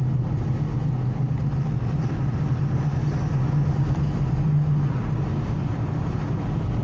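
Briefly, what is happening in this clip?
Truck engine and road noise heard from inside the cab while driving, a steady low drone.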